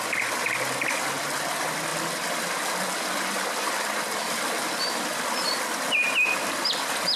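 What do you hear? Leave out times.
Steady rush of flowing water, with a nightingale singing over it in several short phrases of fast repeated notes.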